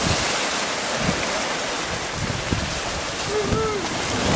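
Steady wind and sea surf, with gusts buffeting the microphone in low thumps.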